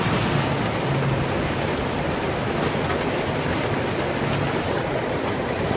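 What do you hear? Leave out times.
Heavy rain pouring down in a steady, even hiss.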